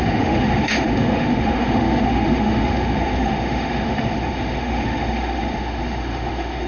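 Electric kettle boiling, a steady bubbling with a sharp click about half a second in as it switches itself off. The bubbling carries on, slowly fading, and cuts off suddenly near the end.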